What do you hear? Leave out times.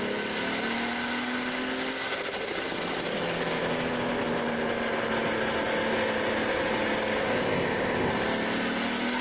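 Nissan R32 Skyline's turbocharged RB20DET straight-six running hard on track through a 3-inch turbo-back exhaust, revs climbing and dropping several times with gear changes.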